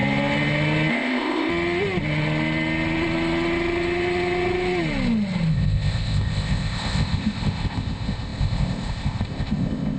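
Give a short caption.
Suzuki GSX-R1000's inline-four engine heard onboard at speed under heavy wind rush.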